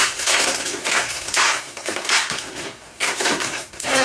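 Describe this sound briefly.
Latex 260 modelling balloon squeaking and rubbing against itself and the hands as it is squeezed and twisted into bubbles, in a rapid, irregular string of short squeaks.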